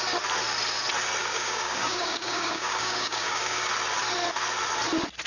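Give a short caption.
Mini metal lathe turning a heavy mild steel part, the tool taking a steady cut as chips fly off; the cut is a light one, since full-depth cuts overload this small lathe and blow its fuse.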